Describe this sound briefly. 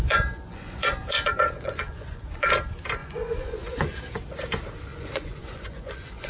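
Small metal parts of a stabilizer link clinking as they are handled and fitted through the lower control arm: the bolt and its metal collars.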